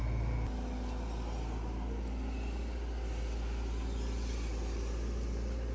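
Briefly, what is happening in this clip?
Sumitomo SH long-reach excavator's diesel engine running under load as the boom and bucket dig, with a steady low drone whose pitch shifts as the work changes.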